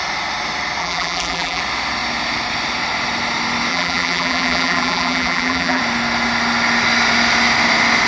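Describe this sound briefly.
Diesel engines of heavy trucks running at low speed: a heavy-haul tractor unit under load hauling a wind-turbine tower section on a low-loader, with a dump truck alongside.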